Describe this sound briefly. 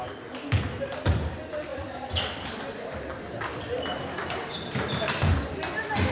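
Table tennis rally: quick irregular clicks of the ball striking bats and the table, echoing in a large sports hall, with a few low thuds and distant voices.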